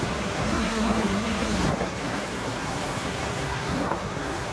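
Busy city street traffic: car engines running and tyres on the road, with a steady low engine hum that drops away about one and a half seconds in.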